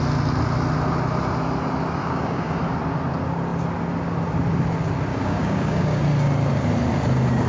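Motorcycle engines running on the road as a ride passes: a steady engine drone that eases off in the middle, then grows louder near the end as more bikes approach.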